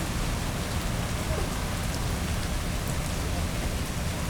West Point Grey Academy, Vancouver, BC, Canada - Rivière atmosphérique
Une pluie constante consume les dernières traces de glace, résidu d'un Noël anormalement blanc.